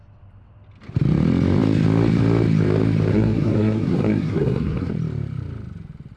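Honda Z50R mini bike's small single-cylinder four-stroke engine catching abruptly and running for about four seconds, then dropping away near the end.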